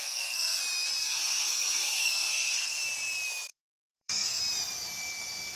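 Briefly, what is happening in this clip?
Electric drill spinning a wire brush against the bus's steel roof gutter, scouring off Bondo body filler: a steady high whine over a harsh scraping noise.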